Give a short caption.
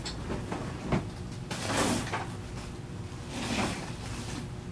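Someone rummaging through cupboards and drawers: a few sharp knocks and clunks, with brief rustling swishes between them.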